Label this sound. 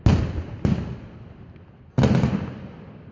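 fireworks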